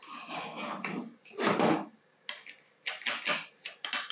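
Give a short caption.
Knocks, scrapes and quick clicks of an old Hitachi G18DSL cordless angle grinder being handled on a wooden bench, its steel wheel guard gripped and twisted by hand.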